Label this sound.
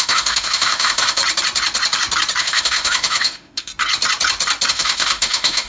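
whisk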